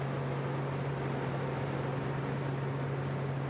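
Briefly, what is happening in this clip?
Aerobatic plane's piston engine and propeller heard from inside the cockpit in flight, a loud steady drone that holds one pitch throughout, with air noise over it.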